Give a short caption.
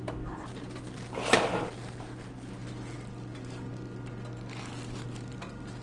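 Small kitchen handling sounds, mostly quiet, with tongs, food and a plastic tub being handled over a low steady hum.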